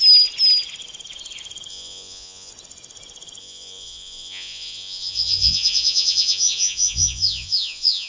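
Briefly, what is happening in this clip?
High-pitched forest animal calls.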